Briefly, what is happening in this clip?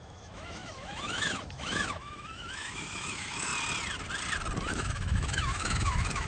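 Traxxas Summit RC truck's brushed 775 electric motor and gearbox whining, the pitch rising and falling over and over as the throttle is worked on and off.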